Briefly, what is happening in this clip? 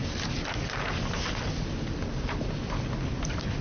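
Room tone of a hearing room with a steady low hum, broken by scattered soft clicks and rustles of papers and photographs being handled.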